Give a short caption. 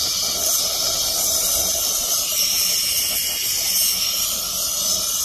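Steady hiss and sizzle of soldering: a hot soldering copper melting solder and flux along a flat-lock seam of lead-coated copper panels.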